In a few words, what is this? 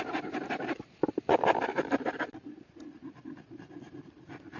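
wood rasp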